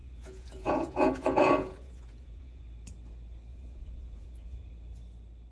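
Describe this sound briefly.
Hands handling cut corn-cob pieces among spinach leaves in a ceramic bowl.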